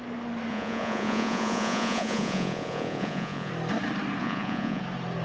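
Hill-climb race car engine at high revs, approaching at speed and passing. Its pitch drops sharply as it goes by about two seconds in, then it pulls away up the course.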